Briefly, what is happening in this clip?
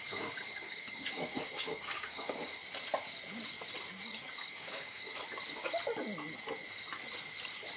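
Night chorus of calling frogs and insects: a fast, pulsing high trill that never lets up, over a steady high whine. Short faint squeaks and scuffles are scattered through it.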